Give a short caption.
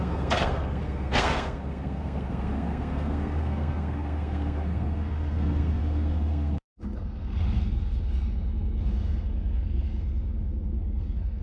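Kubota compact track loader's engine running under load as it works its grapple, with several sharp metal clanks and a rising and falling hydraulic whine.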